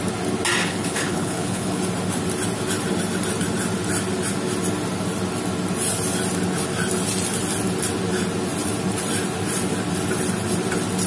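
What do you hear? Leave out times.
Ragi dosa sizzling on a hot iron tawa while a metal spatula scrapes and clicks against the pan, over a steady hum.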